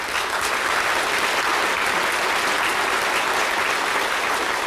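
Large indoor audience applauding, a dense, steady clapping.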